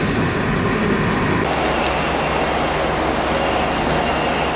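A streetcar running past on its rails, its steel wheels squealing. About one and a half seconds in, the sound changes abruptly and thin, steady high whines set in.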